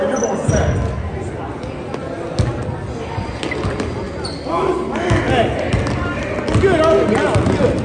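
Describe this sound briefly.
Basketball being dribbled on a gym floor, repeated thuds and sneaker squeaks of a youth game, with shouting voices of players and spectators throughout.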